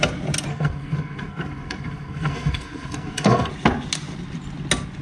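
Scattered clicks and knocks of a wrench and gloved hand working a nut at a car's brake master cylinder, with two sharper knocks about three and a half seconds in.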